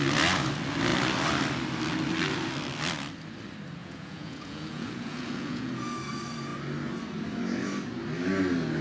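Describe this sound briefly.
Motocross dirt bike engines revving hard and falling off as riders race past, the pitch rising and falling through gear changes.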